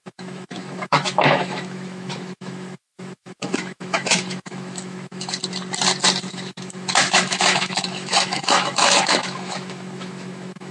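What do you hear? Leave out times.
Hockey trading cards being flipped through and handled.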